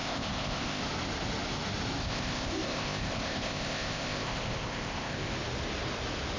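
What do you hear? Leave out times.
Steady rush of a small waterfall pouring into a rocky natural pool.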